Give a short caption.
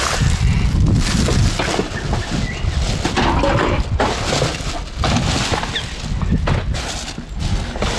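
Plastic rubbish bags rustling while drink cans and bottles clink and knock as they are rummaged through by hand, a steady run of short clinks and thunks.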